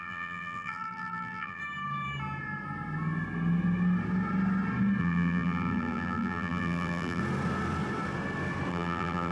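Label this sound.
police siren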